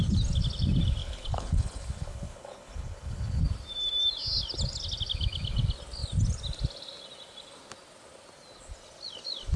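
A songbird singing short, rapid trilled phrases several times, with wind gusting on the microphone in low rumbles that ease off for a couple of seconds before returning near the end.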